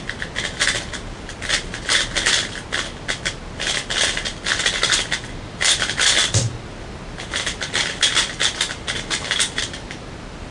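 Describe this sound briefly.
Valk 3M 3x3 speedcube being turned at high speed in a timed solve: rapid runs of plastic clicks as the layers snap round.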